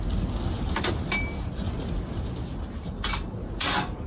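A metal muffin tin and knife clinking as shortbread is lifted out and the tin is put down: a few sharp metallic clicks, the loudest clatter just before the end, over a low steady rumble.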